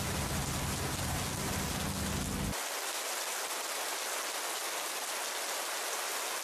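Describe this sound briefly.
Steady hiss of rain falling. Several short stretches of low rumble break in.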